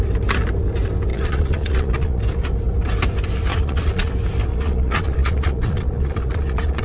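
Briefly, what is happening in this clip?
Semi-truck engine idling steadily, heard inside the cab.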